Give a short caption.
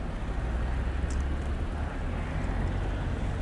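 Road traffic.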